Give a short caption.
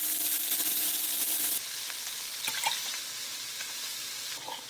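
Food sizzling in a frying pan over a steady hum. In a quieter middle stretch a silicone spatula clicks and knocks against a plastic measuring jug as the mentsuyu and potato-starch mixture is stirred.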